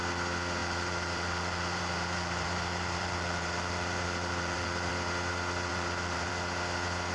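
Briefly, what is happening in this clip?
Amphibious microlight trike's engine and pusher propeller running at a steady cruise in flight, a constant drone with no change in pitch, over a rush of air.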